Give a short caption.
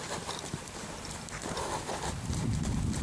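Hoofbeats of a chestnut Quarter Horse colt trotting loose on a sand pen floor, a run of irregular ticks.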